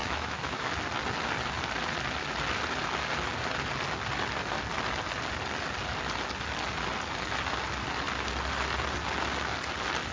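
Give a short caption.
Steady summer rain falling, an even hiss of drops that holds constant throughout.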